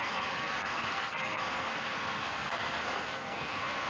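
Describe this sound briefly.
Steady background noise through an open microphone during a pause in talk: an even hiss with a faint steady hum.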